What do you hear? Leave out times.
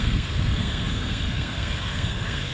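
BMX tyres rolling over smooth concrete.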